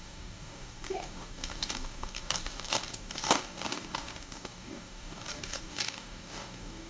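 Plastic wrapper of a trading-card pack being torn open and crinkled: a run of quick, faint crackles and tears between about one and six seconds in, with the sharpest crack near the middle.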